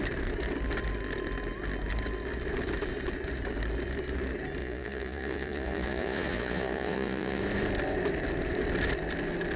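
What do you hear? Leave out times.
Polaris RZR side-by-side's engine running steadily while driving a rough trail, its pitch wavering slightly with the throttle.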